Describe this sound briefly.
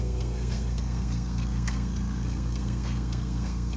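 Electric bucket milking machine running during milking: a steady low hum from its vacuum pump.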